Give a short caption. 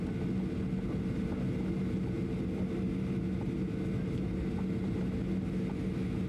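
Cabin noise inside a Boeing 737-800 taxiing: a steady drone with a low hum from the engines and air systems.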